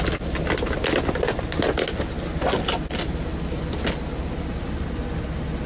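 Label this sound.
plastic packaging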